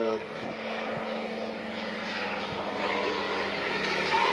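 Blackshape Prime light aircraft's 100 hp Rotax 912 propeller engine droning steadily overhead as it manoeuvres in a mock dogfight.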